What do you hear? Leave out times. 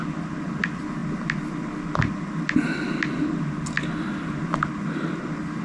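Typing on a smartphone's touchscreen keyboard.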